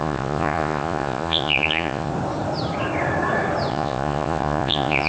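Small birds chirping now and then over faint outdoor background noise: a few short, high chirps, several times.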